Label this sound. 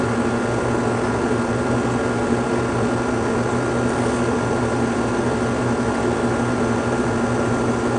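hum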